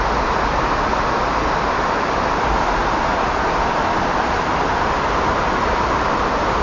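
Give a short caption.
Steady rush of a fast-flowing alpine river.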